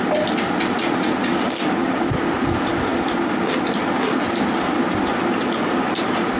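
Close-up eating sounds of rice and chicken curry eaten by hand: chewing and wet mouth clicks, with small squishes and taps of fingers mixing rice on a steel plate. A low steady hum runs underneath.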